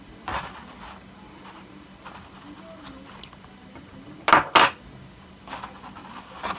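Small handling sounds on a tabletop: a snip of scissors trimming the yarn tail of a crocheted flower less than half a second in, then two sharp knocks in quick succession about two-thirds through, the loudest sounds, and a few faint taps after.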